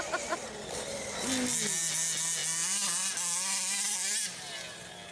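Modified 29.5cc two-stroke petrol engine of a 1/5-scale RC monster truck running as the truck drives across grass, a steady engine note that fades away about four seconds in and comes back near the end. A voice is heard briefly at the start.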